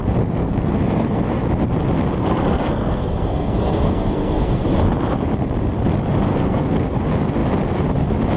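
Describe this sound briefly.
Wind buffeting the microphone of a camera carried by a skier on a downhill run, with skis hissing over hard-packed snow.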